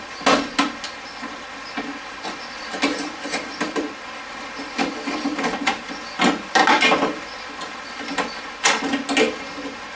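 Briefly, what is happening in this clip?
Irregular clicks, taps and rattles of pliers and small metal and plastic parts as a latch release cable is worked free.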